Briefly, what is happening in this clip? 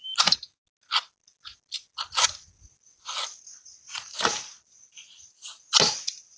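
Large knife shaving the bumpy rind off a whole unripe jackfruit in short, irregular crunching and scraping strokes.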